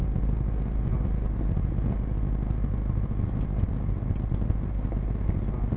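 Cessna 172's piston engine idling steadily, the propeller turning slowly, a low even drone.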